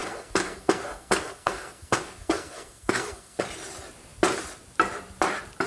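Wooden spatula scraping around a nonstick skillet, stirring a butter-and-flour roux in quick, even strokes, about two or three a second.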